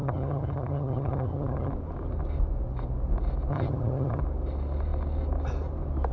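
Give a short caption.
Car engine and road noise heard from inside the cabin, with a steady low rumble.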